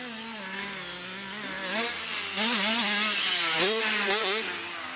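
Motocross dirt bike engine revving hard as the rider works the throttle over the jumps, its pitch climbing and dropping again and again. It is loudest from about two and a half to four and a half seconds in, as the bike passes close.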